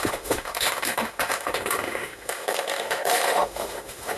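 Hard plastic Cookie Monster counting toy being handled and tipped over to switch it back on, with a quick irregular run of small plastic clicks and knocks.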